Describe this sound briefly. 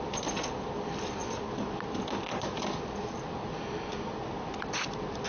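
A ferret's claws clicking and scrabbling on the tile floor and against a clear plastic barrier in scattered bursts.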